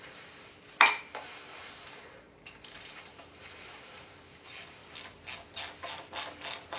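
A sharp knock about a second in, then a hand ratchet wrench clicking in short strokes, about three a second, as a nut is turned on the engine.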